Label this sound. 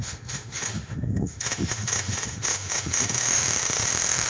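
cordless drill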